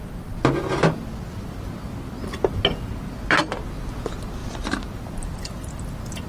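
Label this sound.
water pouring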